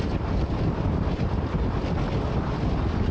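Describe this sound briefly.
ALCO diesel locomotive under way, heard from aboard, a steady rumble and rush with heavy wind noise on the microphone.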